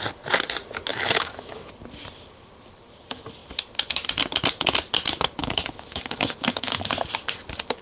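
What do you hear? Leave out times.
Small plastic spatula scraping and stirring powdered candy mix in a small plastic bowl.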